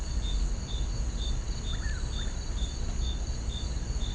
Soundscapes > Urban
AMBSea-Summer Predawn along Intracoastal Waterway, waves lapping, fish jumping, crickets, frogs, passing traffic, passing boat, 445AM QCF Gulf Shores Alabama Zoom F3 with LCT 440 Pure
Predawn along the Instracoastal Waterway. Crickets, waves lapping, passing traffic, passing boat traffic, 4:45AM